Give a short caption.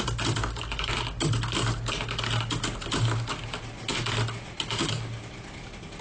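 Computer keyboard typing.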